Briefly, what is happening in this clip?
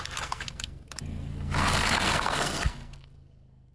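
A car tyre rolling over and crushing plastic objects: three loud spells of crunching, cracking and crackling plastic.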